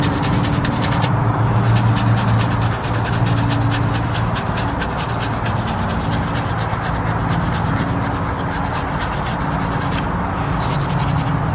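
Abrasive paper rubbing over a hand-carved wooden spoon: steady, scratchy sanding strokes, a little louder near the end.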